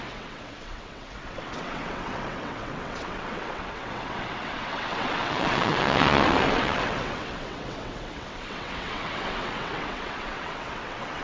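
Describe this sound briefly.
Small Gulf of Mexico waves breaking on a sandy beach.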